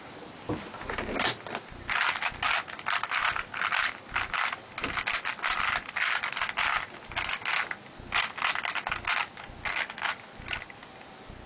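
A 3x3 Rubik's cube's plastic layers clicking as they are turned quickly by hand, being scrambled before a timed solve: fast, irregular bursts of clicks with a louder knock about a second in, stopping about ten and a half seconds in.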